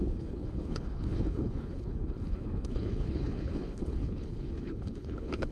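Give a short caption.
Wind buffeting the microphone of a helmet-mounted camera during a snowboard run.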